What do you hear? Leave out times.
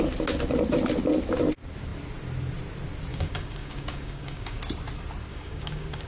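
Hard plastic clicking and handling noise from a Bandai DX Desire Driver toy belt being turned over and worked by hand: irregular sharp clicks.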